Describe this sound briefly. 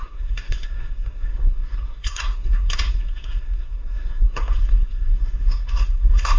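Scattered light clicks and scrapes of gloved hands fitting an outboard's water pump housing and gaskets over the driveshaft, over a steady low rumble.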